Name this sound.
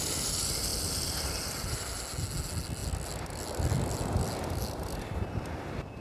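fishing reel drag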